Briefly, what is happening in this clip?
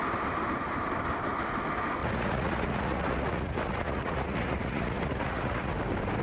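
Motorcycle riding at road speed, heard mostly as heavy wind rush over the microphone with the engine's note underneath.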